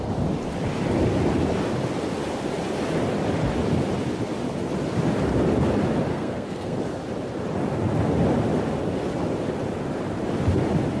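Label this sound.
wind and waves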